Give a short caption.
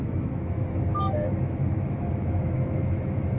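John Deere tractor's diesel engine running steadily while working a field, heard from inside the closed cab as an even, constant drone.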